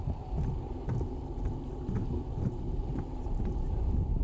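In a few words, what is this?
wind noise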